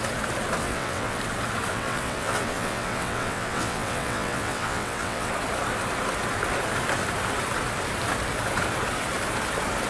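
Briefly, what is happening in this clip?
Steady rain falling, an even hiss with a few sharper ticks scattered through it.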